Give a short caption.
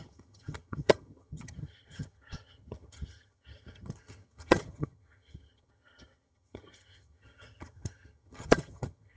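Tennis rally on a hard court.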